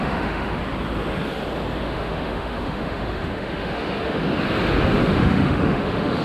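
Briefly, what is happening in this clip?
Sea waves breaking and washing up on a beach.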